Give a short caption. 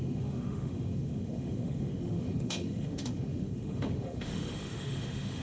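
Train rolling slowly along the track, heard from the driver's cab: a steady low rumble with scattered sharp clicks and knocks.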